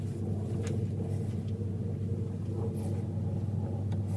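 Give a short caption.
A steady low machine hum, with a few faint soft rustles and taps of fabric being handled as gloves and clothing are laid down.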